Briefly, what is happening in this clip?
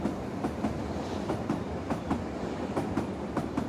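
Berlin U-Bahn train pulling out of an elevated station.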